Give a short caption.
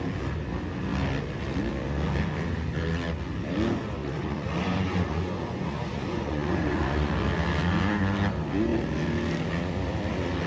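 Several motocross bikes racing, their engines revving up and falling back again and again, the overlapping rising and falling engine notes blending into one continuous din.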